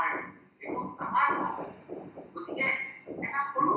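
A person speaking over a video-call connection, with rapid breaks and changes of pitch.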